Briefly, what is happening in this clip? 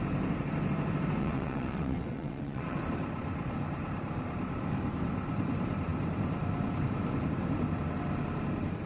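Tata Marcopolo bus engine running as the bus drives, heard inside the cabin: a dense rumble with a steady whine over it that drops out and comes back several times.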